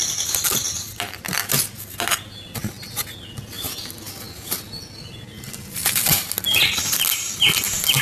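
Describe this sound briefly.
Die-cut pieces of a 3D puzzle being pressed out of their printed sheet by hand: sharp snaps as pieces break free, between short, high-pitched scraping sounds.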